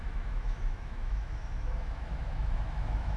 all the mornings of the ... - jul 25 2013 thursday 09:15
Maribor, Slovenia